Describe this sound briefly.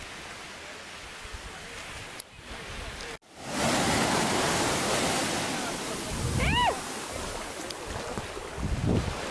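Surf breaking and washing up a sandy beach, swelling and fading, with some wind on the microphone.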